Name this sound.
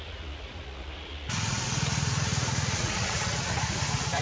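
motor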